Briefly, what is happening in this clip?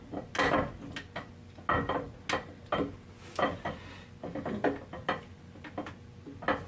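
Steel camshaft of a Ford 272 Y-block V8 being slid and turned by hand into its bearing bore: irregular sharp metallic clicks and clunks as the lobes and journals knock against the cam bearings.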